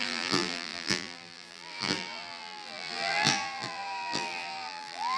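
Category 2/3 consumer fireworks: fountains hissing, fading after about a second, then about eight sharp bangs as shots launch and burst.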